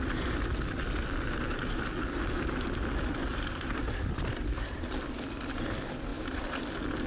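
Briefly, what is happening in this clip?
Mountain bike rolling fast down a dirt and gravel trail: steady tyre noise and low rumble, with the bike rattling and knocking sharply over bumps several times.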